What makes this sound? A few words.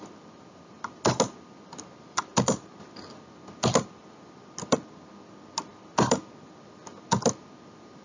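computer keyboard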